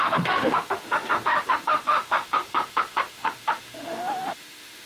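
An animal calling: a fast run of short, sharp calls, about five or six a second and slowing slightly, then one longer wavering call after about four seconds.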